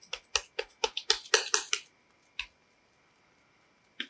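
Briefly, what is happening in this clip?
Silicone spatula pressing and patting soft potato dough flat on a wooden cutting board.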